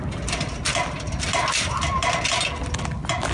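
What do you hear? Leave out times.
Phone handling noise: rubbing, scraping and knocks against the microphone as the phone swings in a hand or against clothing while being carried.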